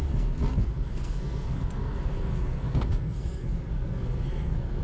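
Chevrolet's 1.3-litre turbo-diesel engine running under way, heard from inside the cabin as a steady low rumble mixed with road noise.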